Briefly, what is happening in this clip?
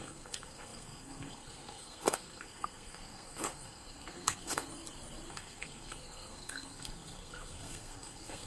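Eating sounds of chewing chicken curry and rice by hand.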